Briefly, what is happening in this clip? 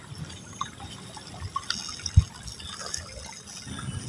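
Water splashing and dripping.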